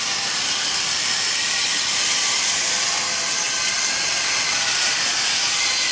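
Electric gear motors of a small four-wheel mecanum-wheel robot running steadily as it drives in a circle on carpet, a high hissing whine with no breaks.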